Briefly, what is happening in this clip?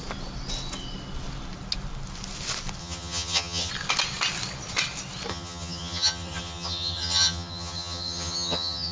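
Songbirds chirping in woodland, broken by scattered sharp clacks and knocks of camping gear and a metal ladder being handled.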